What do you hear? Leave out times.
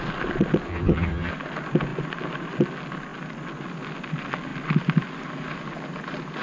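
Mountain bike riding down a dirt singletrack: the tyres hiss and crunch over the dirt and the bike rattles with scattered ticks and knocks over bumps.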